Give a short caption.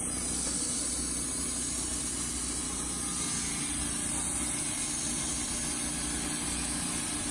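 Wood-Mizer LT35 hydraulic portable sawmill running and sawing a log: a steady, loud engine drone with the band blade cutting through the wood.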